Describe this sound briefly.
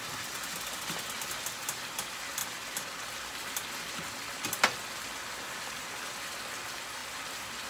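Ground beef sizzling in a skillet.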